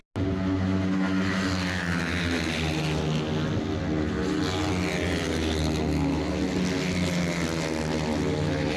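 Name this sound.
motorcycle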